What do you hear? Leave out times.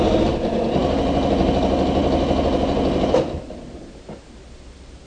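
Janome sewing machine straight-stitching bias binding onto a curved quilted edge.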